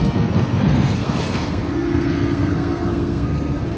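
Outboard motor of a rigid inflatable boat running at speed, with rushing spray and wind buffeting the microphone. A steady engine drone comes through about halfway in.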